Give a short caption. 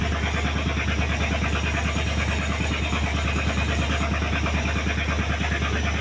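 Fishing boat's engine running steadily while underway: a constant low drone with a fast, even throb.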